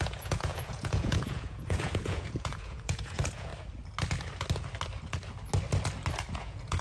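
Blank-fired small-arms gunfire: irregular single shots and short quick strings of rifle and automatic fire cracking out across the field.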